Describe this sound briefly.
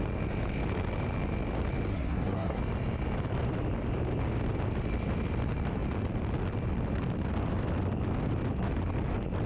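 Motorcycle cruising steadily at about 70 to 80 km/h on a gravel road: the engine runs under heavy wind noise on the camera microphone, with a faint high whine held steady throughout.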